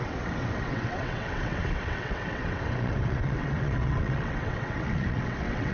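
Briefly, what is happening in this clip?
Motorcycle engine running at low speed, heard from the saddle, with road and traffic noise around it.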